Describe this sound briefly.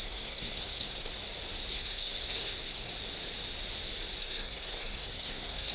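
Autumn chorus of crickets: a steady high trill under a regular, evenly pulsed chirping that runs without a break.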